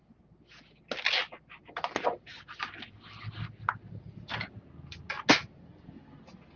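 Stiff card pattern sheet handled and slid across the cutting table: a run of irregular rustles and scrapes, loudest a little after a second in and again about five and a half seconds in.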